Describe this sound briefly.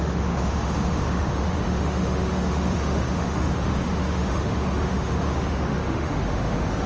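Ultralight trike's engine and propeller running steadily in cruising flight, with a steady rush of airflow over the open trike.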